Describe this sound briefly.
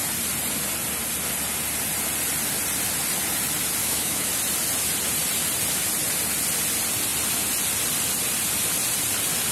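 Muddy floodwater gushing from two large pump outlet pipes and splashing into a river: a loud, steady rushing noise.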